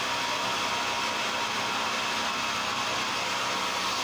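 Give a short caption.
Steady, loud din of heavy tunnelling machinery inside a construction tunnel: engines running under a hiss of rushing air, with no let-up.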